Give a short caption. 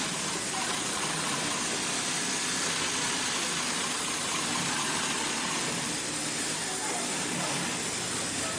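Hightex 204-370-DP cylinder-bed twin-needle, triple-feed sewing machine stitching heavy upholstery fabric in a long steady run.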